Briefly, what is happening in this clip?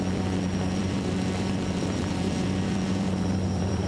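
DJI Phantom 2 quadcopter's four T-Motor MN2214 brushless motors and propellers running in flight, a steady buzzing hum.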